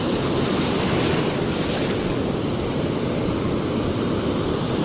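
Ocean surf washing and breaking around the wader, with wind buffeting the microphone.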